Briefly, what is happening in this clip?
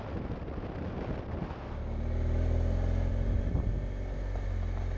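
Wind rushing over a helmet-mounted camera on a BMW motorcycle riding at road speed.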